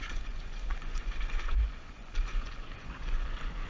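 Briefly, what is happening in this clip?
Mountain bike riding down a dirt singletrack, heard from a helmet camera: tyres rolling over dirt and stones, frequent knocks and rattles from the bike, and wind buffeting the microphone with a low rumble.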